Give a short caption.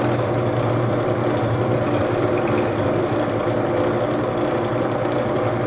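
A shop-built wood lathe for banjo rims switched on and running steadily with a hum, turning a wooden banjo rim. The cutting tool cuts into the wood in three spells, each adding a hiss over the motor, as the rim is trimmed down toward the size for fitting the tone ring.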